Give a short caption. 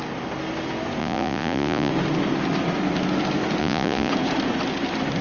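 Car driving at highway speed, heard from inside the cabin: steady tyre and engine noise that builds slightly.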